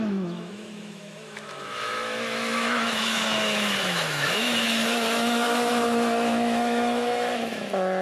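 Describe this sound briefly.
Peugeot 106 hatchback race car's engine revved hard, its pitch climbing through each gear and dropping at shifts and braking.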